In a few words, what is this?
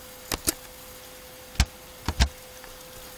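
mouse click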